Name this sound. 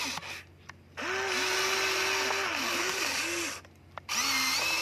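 RC excavator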